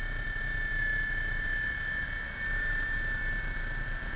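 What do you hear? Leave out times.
Small electric RC helicopter's motor and rotor giving a steady high whine that wavers slightly in pitch, over a low rumble.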